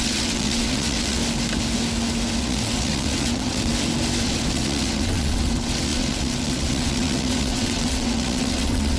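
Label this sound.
rain on car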